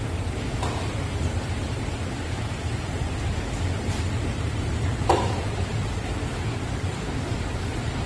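A huge kazan of meat-and-carrot broth boiling hard over its fire, a steady rushing hiss. A metal skimmer clinks sharply against the pot once a little past halfway, with fainter taps about half a second in and around three and a half seconds in.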